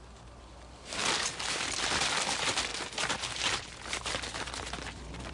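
Paper rustling and crumpling as loose sheets are pulled out of a cloth money bag and handled, starting about a second in and dying away near the end.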